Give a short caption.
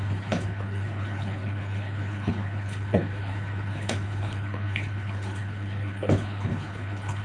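Mukbang eating sounds: a piece of Madura-style duck being pulled apart by hand and chewed, with scattered short wet smacks and clicks over a steady low hum.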